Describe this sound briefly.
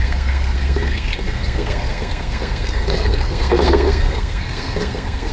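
Steady hissing sizzle from a grill grate over a fire pit.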